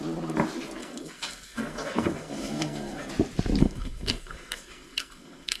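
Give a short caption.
Puppies growling at each other while they eat off the floor.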